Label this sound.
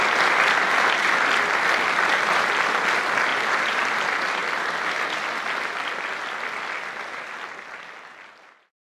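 audience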